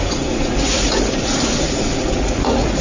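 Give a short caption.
Cooking utensils clinking and scraping.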